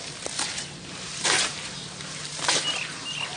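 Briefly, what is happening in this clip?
Hands squeezing and swishing wet dirt paste in water in a basin.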